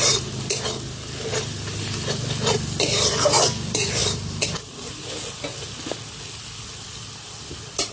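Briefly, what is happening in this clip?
Metal spatula scraping and stirring sizzling mutton masala in a large black wok, stroke after stroke.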